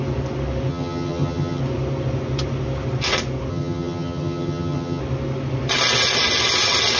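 Wire-feed welder arc: a brief tack just before three seconds in, then a loud, crackling weld bead of about two seconds near the end that stops abruptly. A steady low hum runs underneath.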